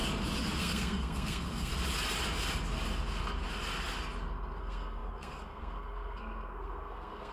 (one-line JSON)
{"title": "Margirio g., Ringaudai, Lithuania - Metal plate fence", "date": "2021-04-15 19:00:00", "description": "A four contact microphone recording of a brand new metal plate fence. Sounds of traffic resonate throughout the fence, as well as some tree branches brushing against it randomly. Recorded with ZOOM H5.", "latitude": "54.89", "longitude": "23.81", "altitude": "82", "timezone": "Europe/Vilnius"}